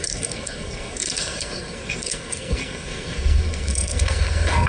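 Kitchen scissors snipping through the fins of a large river vaala catfish: a series of sharp, separate snips and clicks. A low steady hum comes in about two-thirds of the way through.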